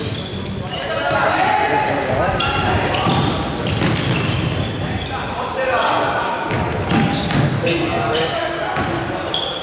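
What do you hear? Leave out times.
Futsal play in an echoing sports hall: players' voices calling out over the thuds of the ball being kicked and bouncing on the wooden court.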